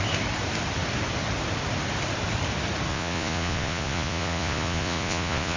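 Steady rain falling on dense leafy vegetation: an even hiss, with a few sharper drip ticks near the end.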